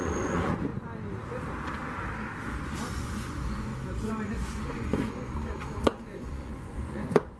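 Steady low background noise with faint voices, then two sharp knocks about a second apart near the end, from elote being prepared at a wooden table.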